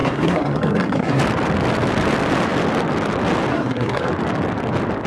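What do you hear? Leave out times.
Strong wind buffeting the microphone: a loud, steady, rumbling noise with no letup.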